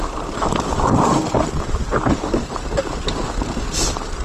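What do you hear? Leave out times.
Bicycle riding over a rough trail: a continuous rumble with many irregular knocks and rattles.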